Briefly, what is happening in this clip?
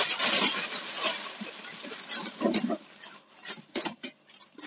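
Plastic carrier bag crinkling as young pine shoots are tipped out of it into a stainless steel pot.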